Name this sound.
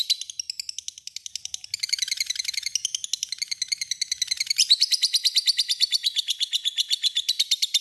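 lovebird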